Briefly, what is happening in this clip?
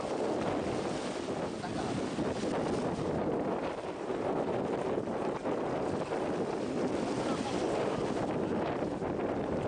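Steady wind on the microphone over small waves washing in the shallows at the water's edge.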